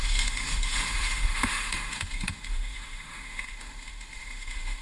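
Wind buffeting the microphone and dull trail rumble from a mountain bike descending a dirt singletrack at speed, with a few sharp knocks about two seconds in as the bike clatters over bumps.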